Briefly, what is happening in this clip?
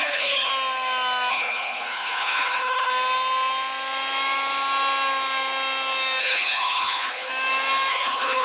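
Mailtank electric wood router running at full speed and cutting along a wooden board: a loud, steady high motor whine over the noise of the bit in the wood.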